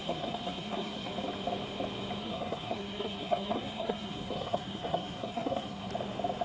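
Oxyhydrogen (HHO) gas from an electrolysis generator bubbling out of a tube under water, an irregular run of small gurgling pops, over a steady electrical hum. The gas is filling a submerged bottle by water displacement to measure the generator's output.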